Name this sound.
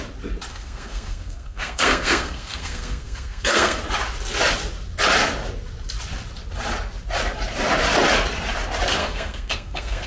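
shovel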